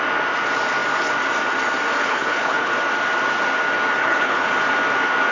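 Metal lathe running at a steady speed with a constant high whine, while emery cloth is held against the threaded part spinning in the chuck to polish the thread.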